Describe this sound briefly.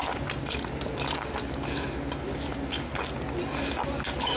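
Close-up mouth sounds of a person eating fettuccine Alfredo with shrimp: wet chewing and smacking with many small clicks.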